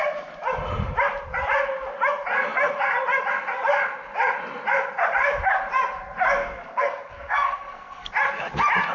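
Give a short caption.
Hunting dogs barking and baying without pause, many short barks overlapping throughout: hounds running a wild boar.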